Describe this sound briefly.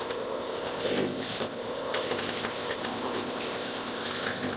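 Skid steer engine running steadily under load as its brush cutter clears a trail, with scattered short cracks.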